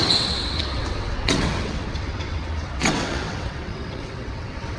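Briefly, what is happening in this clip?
Badminton rally.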